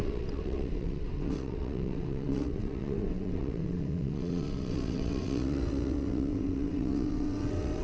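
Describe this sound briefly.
GM LFX 3.6-litre V6 in a Mazda MX-5 at hard throttle, heard from inside the cabin: the revs climb steadily through the gears and drop sharply at each gearshift.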